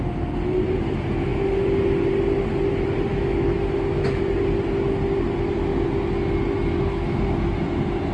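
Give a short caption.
Crane diesel engine running steadily, with a constant hum over a low rumble.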